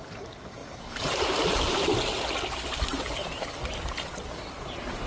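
Seawater splashing and trickling against the rocks at the water's edge. It swells suddenly about half a second in and then fades slowly.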